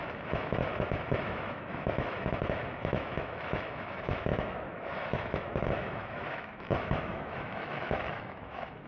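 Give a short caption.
Fireworks display with aerial shells bursting.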